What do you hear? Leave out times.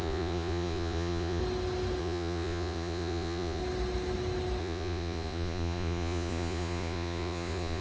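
Steady drone of a jet airliner parked at the gate, with a constant mid-pitched whine held over a low rumble and a faint high whistle.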